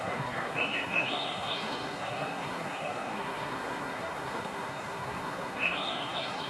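Steady outdoor background noise with a songbird singing twice, each time a short phrase of notes that step upward in pitch: once about half a second in and again about five and a half seconds in.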